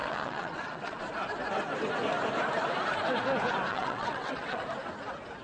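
Sitcom studio audience laughing, one long wave of laughter that dies away near the end.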